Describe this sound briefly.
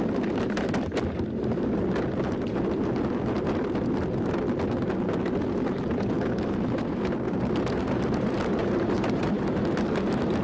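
Toy Barbie Jeep driving over concrete: a steady, loud rumble and whir of its motor and hard wheels, heard from a camera riding on the toy.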